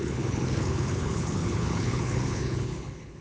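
Motor scooter engine running as it passes along a street, with traffic noise; it fades away near the end.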